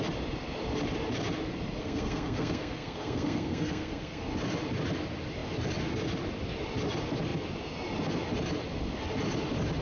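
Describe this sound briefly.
Container wagons of a freight train rolling past close by at speed, their wheels clattering steadily over the rail joints in a continuous rumble.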